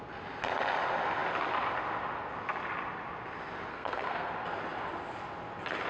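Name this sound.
ice skates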